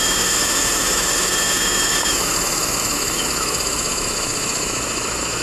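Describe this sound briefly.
Frenzy 600E electric RC helicopter on a 5S battery, its motor whining steadily while the main rotor turns.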